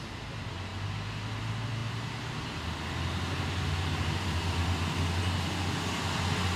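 Car engine and road noise heard from inside the cabin while driving, a steady low drone that grows louder about two and a half seconds in.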